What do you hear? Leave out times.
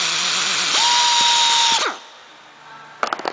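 Pneumatic spin-pull rivet nut tool running while setting a stainless steel rivnut.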